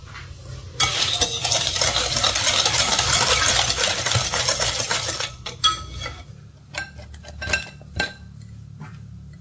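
A kitchen utensil beating rapidly in a mixing bowl for about five seconds, a quick run of scraping strokes against the bowl. This gives way to a few separate taps and clinks.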